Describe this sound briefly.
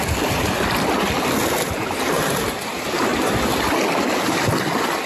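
Small lake waves washing steadily onto a sandy beach, with a few brief splashes in the shallows as a canoe is landed.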